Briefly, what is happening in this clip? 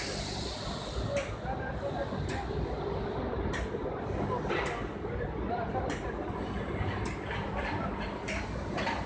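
Factory machinery running with a steady hum, and irregular clicks and knocks from the conveyor line and its handling, with people talking in the background.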